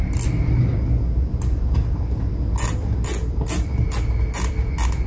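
The plastic temperature dial of a Black & Decker Quick Press steam iron being turned by hand, clicking through its settings: a run of light clicks, about two a second, in the second half, over a steady low hum.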